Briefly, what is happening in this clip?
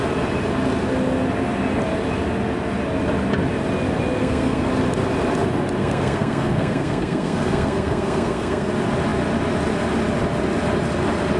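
Heavy diesel engines of a large hydraulic excavator and articulated dump trucks, running steadily and loudly without a pause.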